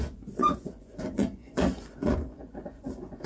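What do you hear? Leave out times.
Top cover of a Yamaha CDC-625 CD changer being worked loose by hand on its chassis: a series of separate knocks and clunks.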